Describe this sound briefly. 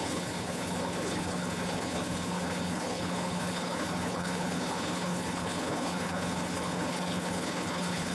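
A milling machine's spindle running while the cutter is fed along the top edge of a metal block, cutting a chamfer: a steady motor hum with a clear pitch.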